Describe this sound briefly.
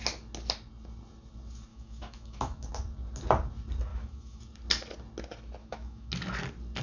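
Diamond painting handling sounds: small resin drills clicking and rattling in a plastic drill tray and being tapped onto the canvas with the drill pen, in quick runs of clicks broken by pauses of single ticks.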